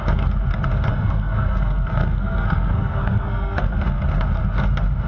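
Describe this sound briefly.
Large fireworks display heard from a distance: a continuous deep rumble of shell bursts with many sharp pops and crackles scattered throughout.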